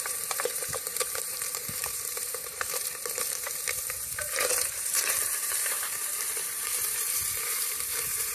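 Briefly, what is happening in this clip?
Beef sizzling as it browns in a cast-iron pot, with a steady frying hiss and scattered clicks and scrapes of stirring.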